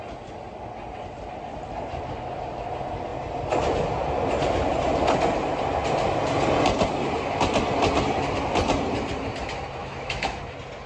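A Toyama Chiho Railway electric train approaches and passes along the track. Its rumble grows loud about three and a half seconds in, with a run of wheel clacks over the rail joints, then fades as it goes by.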